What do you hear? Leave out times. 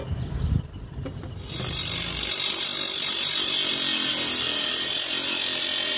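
Motor-driven grinding wheel grinding the edge of a steel sheet.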